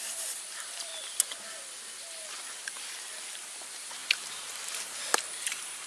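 Metal forks clinking against a stainless-steel bowl of instant noodles: a few sharp, separate clicks over a steady faint outdoor background.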